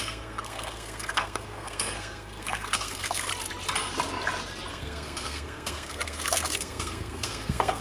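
A long metal spatula stirring rice cooking in milk in a large aluminium pot: the liquid sloshes and swirls, with irregular short ticks as the blade knocks the pot.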